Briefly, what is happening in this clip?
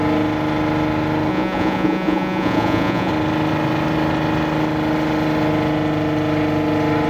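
A river boat's engine heard on board, running steadily under way: a loud, even drone with a strong steady hum that does not change.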